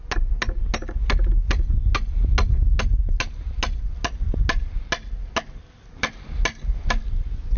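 Hammer driving a nail into the joint of a wooden fence post and brace rail: a long run of quick, even blows, about three a second, breaking off near the end with one last strike.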